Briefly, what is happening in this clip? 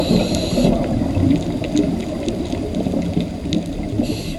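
Muffled underwater sound of a scuba diver breathing through a regulator, heard through a camera housing: two slow swells of low bubbling rumble from exhaled air, each with a brief high hiss from the regulator.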